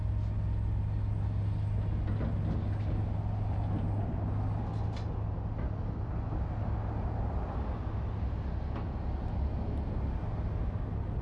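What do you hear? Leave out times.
John Deere 470G track excavator's diesel engine running as the machine digs and swings loads into a dump truck.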